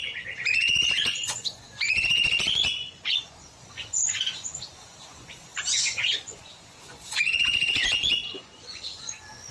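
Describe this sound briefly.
A cucak mini songbird singing in long bouts.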